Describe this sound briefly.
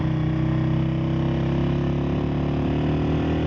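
Motorcycle engine running while riding.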